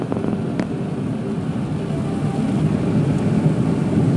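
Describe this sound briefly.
Car wash air-dryer blowers, heard from inside the car, growing steadily louder as the car moves into their airflow.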